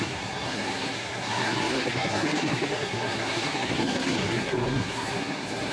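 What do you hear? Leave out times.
Double-headed E403 electric locomotives hauling an Intercity Notte night train, growing louder as they approach.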